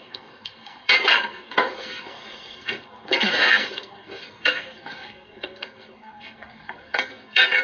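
Wooden spatula stirring a dry, crumbly jackfruit-and-coconut stir-fry in a pot, scraping and knocking against the pot in about seven irregular strokes. The longest scrape comes about three and a half seconds in.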